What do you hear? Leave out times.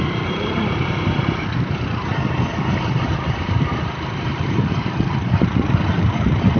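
A vehicle moving along a road, its engine running under a heavy, uneven wind rumble on the microphone.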